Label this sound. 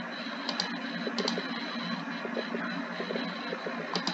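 computer mouse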